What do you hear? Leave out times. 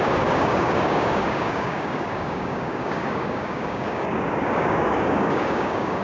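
Surf breaking on a nearby beach.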